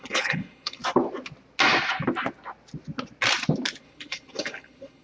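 Foil wrapper of a hockey card pack crinkling and rustling in irregular bursts as the cards are pulled out and handled.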